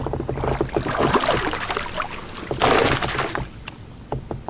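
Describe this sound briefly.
Water splashing and sloshing as a hooked fish is scooped into a landing net beside a kayak, in two splashy spells.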